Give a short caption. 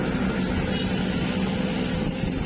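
Wind rushing over the microphone while riding a bicycle along a road.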